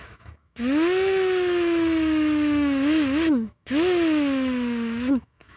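A person imitating a truck engine with their voice: two long droning hums, the first about two and a half seconds long and slowly falling in pitch, the second shorter, each ending in a quick wobble.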